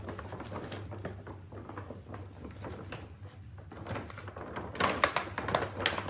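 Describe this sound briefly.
Crinkling and rustling of a foil-lined bag as puppies burrow into it and tug at it.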